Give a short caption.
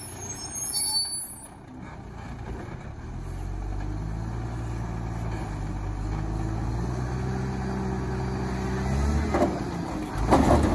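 Mack LE front-loader garbage truck's diesel engine running.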